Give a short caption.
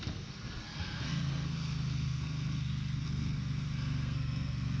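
Motorcycle engine running steadily while riding at road speed, heard from the rider's seat, its note stepping to a different pitch a few times.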